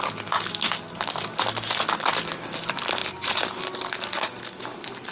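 Dog biting and chewing at a plastic-wrapped pack of gum, the tough plastic wrapper crinkling and crackling irregularly, dying away about four seconds in.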